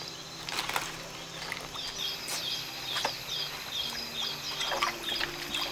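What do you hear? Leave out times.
Water splashing and sloshing in a wooden tub as hands swish heads of lettuce in salt water.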